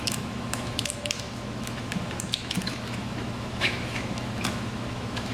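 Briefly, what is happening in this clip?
Thick 5 mil Vvivid vinyl wrap film crackling and crinkling in scattered sharp bursts as it is pressed and smoothed by hand and with a squeegee, over a steady low hum.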